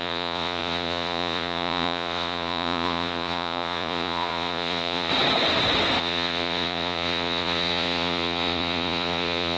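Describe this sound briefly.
Coal-fired Gauge 3 live-steam model of an LNER Ivatt Atlantic locomotive running with its train: a steady hiss and rush of steam.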